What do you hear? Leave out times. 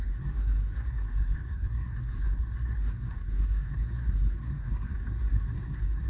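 Steady, loud rumble of riding noise from a fat bike rolling over packed snow, with wind on the action camera's microphone.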